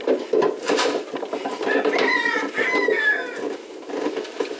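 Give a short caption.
Steel wrench clicking and scraping against the lugs of a sink basket strainer's locknut as the nut is turned in short strokes.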